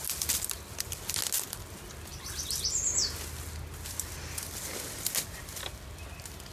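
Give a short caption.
Footsteps forcing a way through dry undergrowth: dead leaves and stems crackle and brush against the body, with several sharp twig snaps.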